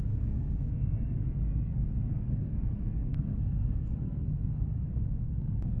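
Passenger-cabin noise of the Whoosh high-speed train running at about 350 km/h: a steady low rumble with an even hiss over it.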